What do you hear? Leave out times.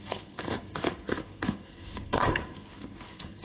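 A tarot deck being shuffled by hand.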